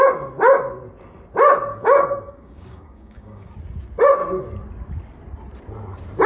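Rajasthani shepherd dog barking in short, high-pitched barks. It gives a quick run of three, then a pair about one and a half seconds in, then single barks a couple of seconds apart.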